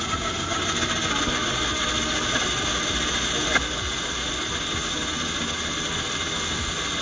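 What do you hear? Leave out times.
7-Eleven in-store smoothie machine blending a frozen smoothie in its cup.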